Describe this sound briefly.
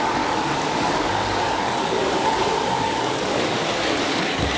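N-gauge model trains running on the layout: a steady rushing hiss of wheels and motors on the track.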